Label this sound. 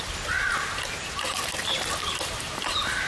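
bird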